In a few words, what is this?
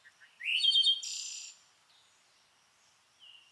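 bird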